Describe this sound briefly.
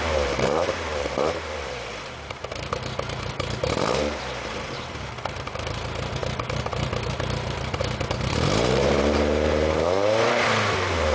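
Mk1 VW Golf Cabriolet's four-cylinder engine revved through its custom exhaust while standing still. It opens with a quick string of short throttle blips and one bigger rev. Single blips follow.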